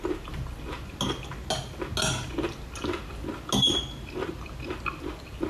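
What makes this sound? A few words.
chewing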